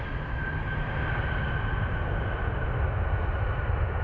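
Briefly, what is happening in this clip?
Jet engines of a United Airlines Boeing 737 landing and rolling out on the runway.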